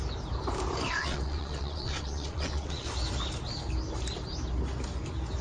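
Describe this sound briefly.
Silkie hens sitting on their eggs give short, high chirping calls and soft clucks as a hand reaches under them, over a low rumble.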